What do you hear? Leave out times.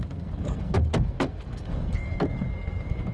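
Large hailstones banging on a vehicle's roof and windshield.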